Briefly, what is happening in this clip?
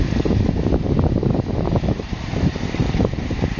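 Škoda 706 RTO bus's diesel engine running as the bus pulls slowly away, heavily buffeted by wind on the microphone.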